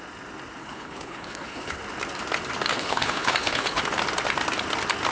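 Crowd applauding: scattered claps that swell into denser, steady clapping about one and a half to two and a half seconds in.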